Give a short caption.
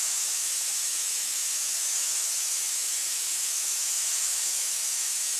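Aerogommage nozzle blasting air and fine abrasive onto a wooden cabinet door, a steady, even hiss that strips the old finish from the wood.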